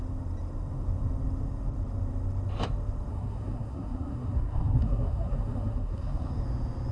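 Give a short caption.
Car driving in town traffic, heard from inside the cabin: a steady low rumble of the engine and tyres on the road.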